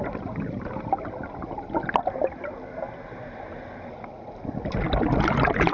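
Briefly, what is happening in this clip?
A scuba diver breathing through a regulator underwater.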